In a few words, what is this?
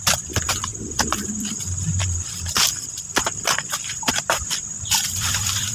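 chopping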